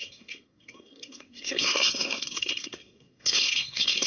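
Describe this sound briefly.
Metal dome-shaped object spun by hand on rough concrete, clinking and rattling against the surface.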